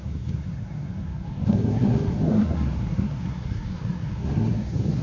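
Can-Am ATV engine running low and steady, revved up twice, about one and a half seconds in and again near the end, as the quad is worked free while stuck in deep mud and water.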